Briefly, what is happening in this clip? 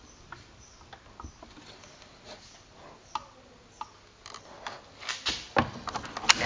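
Light clicks and knocks of wood being handled on a saw table.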